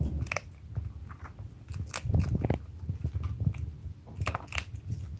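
Domestic cat eating dry kibble: irregular sharp crunches between softer chewing, loudest in clusters about halfway through and near the end.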